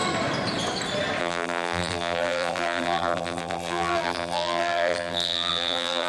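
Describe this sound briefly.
Youth basketball game in a school gym: a basketball bouncing on the hardwood floor among the voices of players and spectators, echoing in the large hall.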